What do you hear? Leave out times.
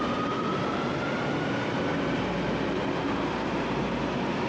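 Electric metro trains moving through a station.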